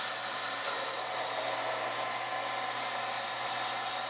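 A pump running steadily, circulating fluid through a clear acrylic power-steering reservoir model and its hoses: an even hum and hiss that holds level throughout.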